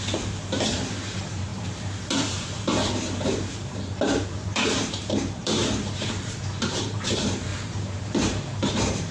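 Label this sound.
wok stirring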